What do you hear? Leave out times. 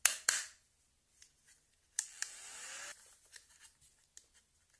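Hands handling a small white plastic desktop vacuum cleaner.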